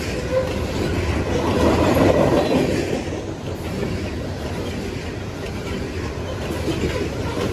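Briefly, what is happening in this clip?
Loaded CSX coal train's hopper cars rolling past, the wheels clicking and clattering over the rail joints in a steady rumble that swells and eases as the cars go by.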